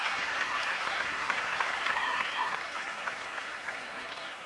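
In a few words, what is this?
crowd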